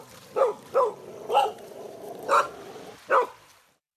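A dog barking six times in quick, uneven succession.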